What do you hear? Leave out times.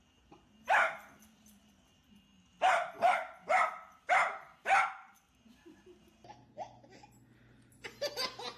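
Dachshund barking: about eight short, sharp barks in quick runs.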